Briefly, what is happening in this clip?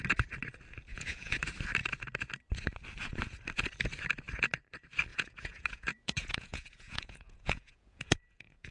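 Handling noise from a GoPro camera being moved about against clothing and a padded vest: irregular knocks, clicks and scraping rubs, with short lulls.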